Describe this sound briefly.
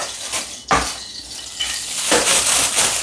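A couple of sharp knocks of a steel cleaver and utensils on a wooden cutting board.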